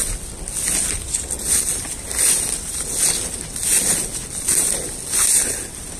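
Footsteps walking through dry grass and forest litter, a soft crunching step about every three-quarters of a second.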